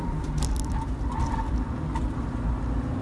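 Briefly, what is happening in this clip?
2002 Acura RSX's four-cylinder engine heard from inside the cabin at track pace, its pitch climbing and falling several times as the car accelerates and slows, over a steady low rumble.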